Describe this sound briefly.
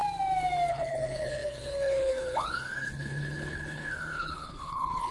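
Emergency siren on a slow wail.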